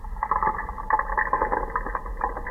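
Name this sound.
bottle handling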